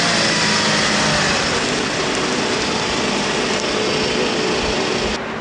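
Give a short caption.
Road traffic noise.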